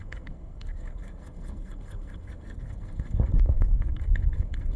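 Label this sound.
handling noise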